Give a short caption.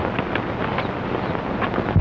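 Surface noise of an early-1930s optical film soundtrack: a steady hiss and crackle with a faint low hum under it, and four sharp pops spread through it.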